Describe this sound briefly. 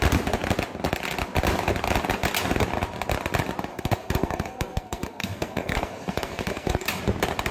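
Vedikkettu firecrackers going off at ground level in a dense, unbroken barrage of rapid bangs and cracks.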